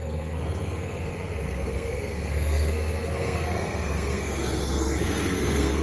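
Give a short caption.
Street traffic and the engine of a natural-gas garbage truck running close by.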